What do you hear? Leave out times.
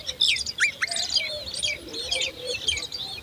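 Common babbler nestlings begging with rapid, high, overlapping chirps, over lower wavering bird calls.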